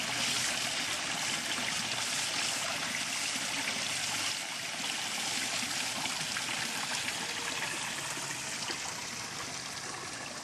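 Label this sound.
waterfall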